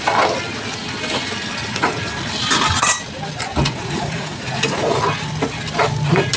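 Steel spatula stirring and scraping chicken masala curry in an aluminium pot, with sharp clinks against the pot, over a low sizzle of the curry cooking on the gas flame.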